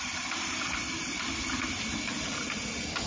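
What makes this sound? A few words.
drip irrigation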